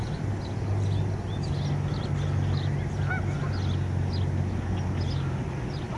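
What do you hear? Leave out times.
Geese on the water honking now and then in the distance, with many small birds chirping.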